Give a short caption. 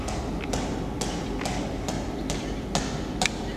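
A small ball bouncing down marble stairs.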